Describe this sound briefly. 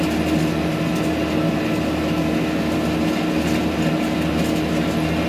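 Tractor engine running steadily while cruising down a road at a constant speed, a steady drone that holds one pitch, heard from the driver's seat.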